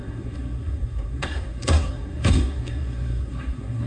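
Spray head of a spring-coil kitchen faucet being clipped back into its holder on the faucet arm: two short, sharp clicks about half a second apart, with a few faint ticks around them.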